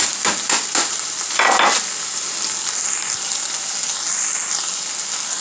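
Wooden rolling pin tapping on salted crackers in a plastic bag to crush them, about four taps a second, then a short rustling burst of the bag. After that a steady faint hiss.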